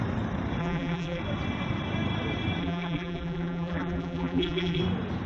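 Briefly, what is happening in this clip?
Busy street traffic noise: engines of auto-rickshaws and buses running, with people's voices mixed in.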